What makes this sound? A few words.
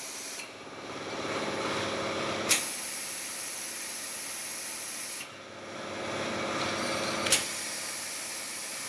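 washing machine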